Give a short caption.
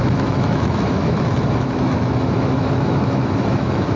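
2017 Corvette Grand Sport's 6.2-litre LT1 V8 pulling hard in fourth gear at track speed, heard from inside the cabin over steady wind and road noise. The engine note falls as the car slows for corners and rises again as it accelerates out.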